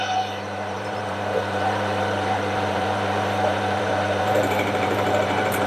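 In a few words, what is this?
lathe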